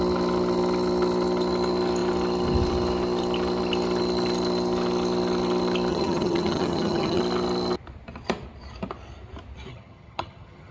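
HiBREW single-serve capsule coffee maker's pump humming steadily as it brews into a mug, cutting off suddenly about seven and a half seconds in. A few faint clicks follow.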